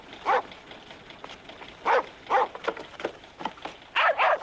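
German shepherd dog barking: loud, separate barks mostly in pairs, near the start, about two seconds in and about four seconds in, with a few weaker barks between.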